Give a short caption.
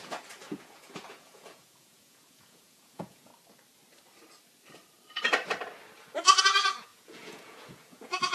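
Baby goats (goat kids) bleating.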